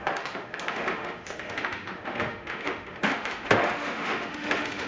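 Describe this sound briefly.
Plastic bag of frozen dark sweet cherries crinkling as it is handled and opened, with hard frozen cherries tapping and knocking as they drop into a plastic cup.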